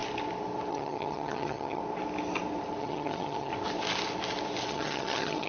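Close-miked eating: the wet, crackly chewing of a bite of egg BLT bagel, with a burst of paper napkin rustling about three and a half seconds in. A faint steady hum runs underneath.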